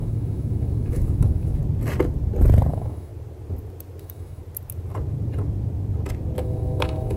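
Small birds, a finch and a red-breasted nuthatch, pecking and cracking sunflower seeds on a wooden platform feeder: faint scattered sharp clicks and taps. A soft low thump about two and a half seconds in is the loudest sound, and a faint low hum comes in near the end.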